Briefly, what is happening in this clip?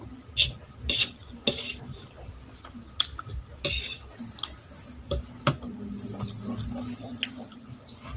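Metal fork clicking and scraping on a ceramic plate as the last noodles are gathered up, with quiet chewing in between. There are many short clinks and several longer scrapes.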